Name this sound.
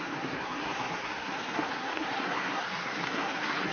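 stream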